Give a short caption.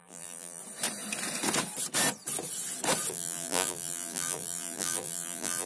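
Brother MFC 525W inkjet printer feeding a sheet and printing a nozzle check page.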